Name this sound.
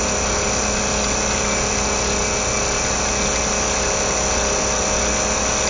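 electrical hum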